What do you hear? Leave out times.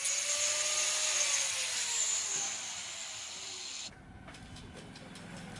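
Handheld angle grinder cutting steel: the disc runs against the metal with a loud, steady high-pitched hiss and whine.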